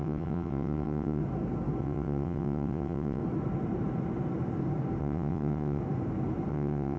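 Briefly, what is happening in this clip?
Jet airliner cabin noise heard at a window seat in cruise: the steady roar of the engines and rushing air.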